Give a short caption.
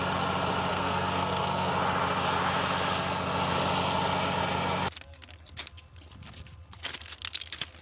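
An engine running steadily at one speed.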